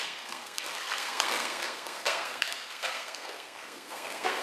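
Inflated latex 260 modelling balloons rubbing against each other as two pairs are twisted together, in a run of irregular scraping strokes.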